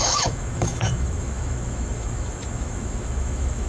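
A hand file rasping once across the cut of a brass key blank, taking a little more depth off the first cut while impressioning a key. About a second in comes a single sharp click as the file is set down on the wooden rail.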